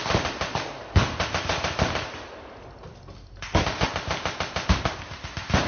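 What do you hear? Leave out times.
Rapid bursts of blank gunfire from machine guns and rifles in a WWII battle re-enactment.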